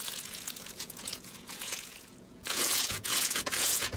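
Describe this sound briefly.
Slime being squeezed, stretched and kneaded by hand, making sticky crackling and crunching sounds.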